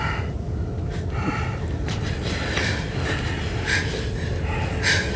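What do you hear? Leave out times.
A person's heavy, laboured breathing.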